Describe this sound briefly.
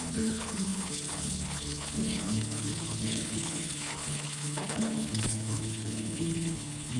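Ground masala paste frying in hot oil with cumin seeds, sizzling steadily while a spoon stirs and scrapes it around the pan.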